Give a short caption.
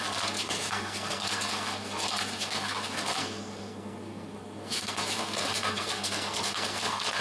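Battery-powered Cat's Meow cat toy's motor and plastic gears running with a fast clicking rattle as the wand spins under the cover.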